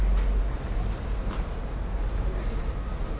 Gare dAngers Saint-Laud, Angers, France - (601) Railway platform announcement
Binaural recording of a railway platform announcement; SNCF train to Nantes.
recorded with Soundman OKM + Sony D100
sound posted by Katarzyna Trzeciak